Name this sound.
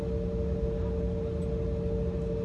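airliner cabin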